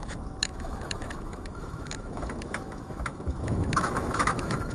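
Steady low rumble of a boat's engine under wind on the microphone, with scattered sharp clicks and a louder patch of rustling about four seconds in.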